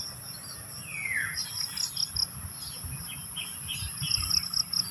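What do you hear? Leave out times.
A steady, shrill insect chorus.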